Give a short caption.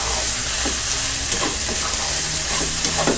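Pork belly pieces in shrimp-paste curry paste sizzling in a nonstick wok as a wooden spatula stirs and scrapes them. The irregular scrapes and taps sit over a steady hiss, while the pork belly renders out its fat.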